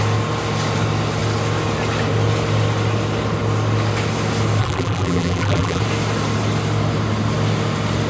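A steady low mechanical hum, even throughout, with a faint higher whine above it.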